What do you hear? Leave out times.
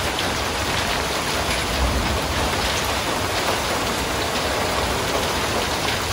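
Steady rain falling during a thunderstorm: an even, unbroken hiss of rain on surfaces.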